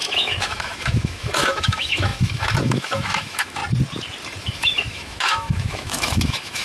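A kitchen knife scraping and cutting the shell of a live crab, with a scatter of sharp clicks and metal clinks against aluminium basins.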